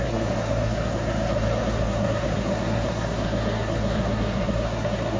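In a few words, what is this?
roller engine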